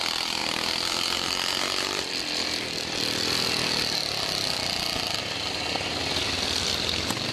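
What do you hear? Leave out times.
The 441 BSA Metisse's single-cylinder four-stroke engine running loud and continuously under race throttle, heard from on board the motorcycle, with the level dipping briefly a few times.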